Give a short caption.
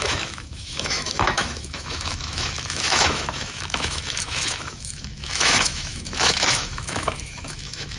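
Radish greens being finely chopped with a blade: the leaves rustle and crunch.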